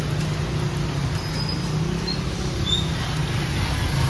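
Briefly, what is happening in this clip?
Street traffic.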